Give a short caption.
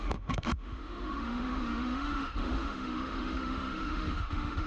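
Dirt bike engine on a trail ride, its pitch rising and falling as the throttle is opened and shut, dropping away briefly several times, under a steady low rumble. A single sharp knock comes late on.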